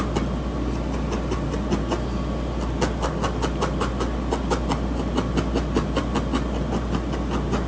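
Felting needle jabbing again and again through wool into a foam pad: a fast, irregular run of faint, soft ticks.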